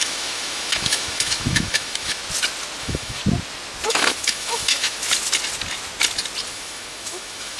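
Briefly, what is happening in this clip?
A short-handled hand hoe chopping and scraping into a heap of loose soil while potatoes are dug out, in irregular strokes with small sharp clicks of clods and stones.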